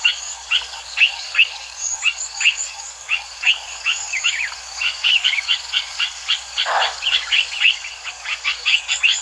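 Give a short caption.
A dense chorus of frogs calling in short, rapidly repeated notes.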